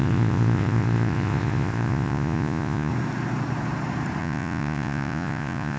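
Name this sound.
ambulance engine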